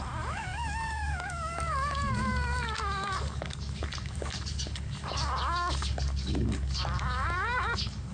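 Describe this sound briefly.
Newborn puppies crying.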